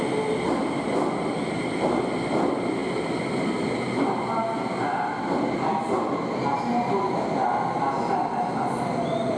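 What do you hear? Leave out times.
A Keio 5000-series electric train running past along an underground station platform, its wheels and motors giving a loud, steady rumble.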